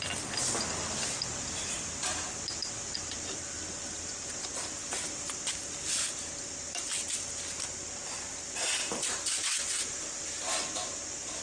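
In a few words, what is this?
horn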